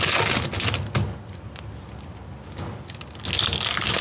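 Foil wrapper of a baseball card pack crinkling and tearing as it is peeled open by hand, in two spells of rustling: one at the start and another near the end.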